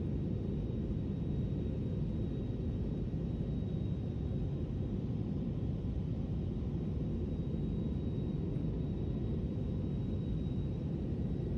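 Cabin noise of an Airbus A320-family jet airliner in cruise flight: a steady low rumble of the jet engines and airflow, with a faint steady high whine over it.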